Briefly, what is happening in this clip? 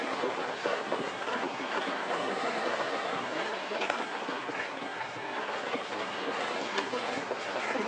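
Fast river water rushing over rocks, a steady wash, with splashing as a dog wades and lunges through the current.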